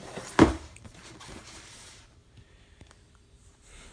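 Cardboard box being turned over and handled, with one sharp thump about half a second in, then rustling and scraping that fades after about two seconds, leaving a few faint clicks.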